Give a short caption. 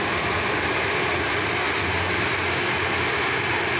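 Foam cannon's blower fan running, a loud, steady rush of air as it sprays foam.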